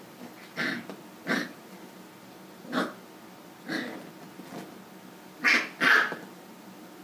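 Pembroke Welsh Corgi puppy barking in play: six short barks, spaced out, with the last two, close together about five and a half seconds in, the loudest.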